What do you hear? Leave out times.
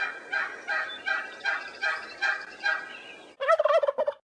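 Bird calls.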